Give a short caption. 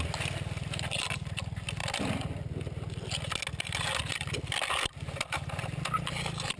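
A downed Kawasaki dirt bike's engine running at idle, a steady low hum, under constant crackling and scraping of brush and branches against the helmet camera as the rider thrashes through the bushes.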